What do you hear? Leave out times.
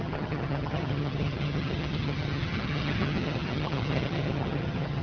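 Steady wind rushing over the microphone on a moving motorbike tuk-tuk, with vehicle noise from the ride and passing scooters underneath.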